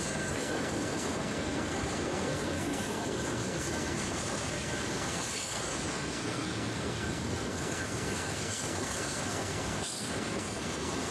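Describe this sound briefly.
Freight cars of a CP Rail mixed freight train rolling past at close range, wheels clacking over the rail joints.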